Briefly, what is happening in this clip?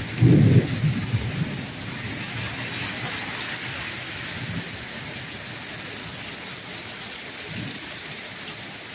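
Heavy rain pouring steadily onto pavement and a wet street.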